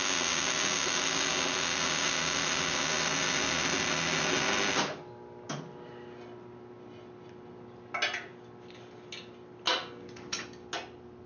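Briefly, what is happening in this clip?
Electric arc welding: after a short first strike.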